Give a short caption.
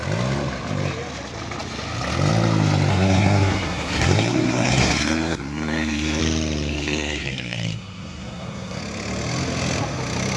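A Volkswagen Baja Bug's engine revving up and down several times as it drives through muddy water, with splashing.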